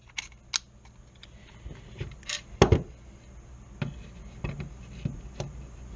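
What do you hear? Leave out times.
Irregular clicks and knocks of the Ruger PC Carbine's polymer and metal parts being handled and set down on a wooden workbench.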